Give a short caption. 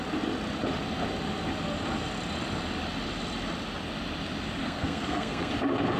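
Volvo 210B tracked excavator's diesel engine running steadily under load, with irregular metallic clanks and knocks as the bucket works rocky ground.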